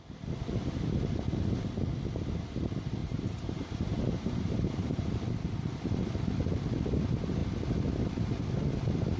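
Electric floor fan running, its air stream blowing across the microphone as a steady low rushing noise that dips briefly at the very start.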